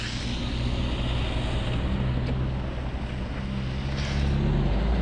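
A four-wheel-drive's engine running steadily: a low hum with a hiss of noise over it.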